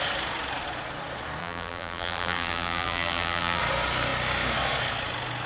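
Small motorcycle engine running at low speed as it is ridden slowly through jammed traffic, with a steady rush of wind and road noise on the microphone and other vehicles' engines around it.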